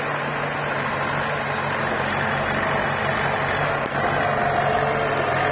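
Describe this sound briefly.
Diesel engines of a backhoe loader and a farm tractor running steadily.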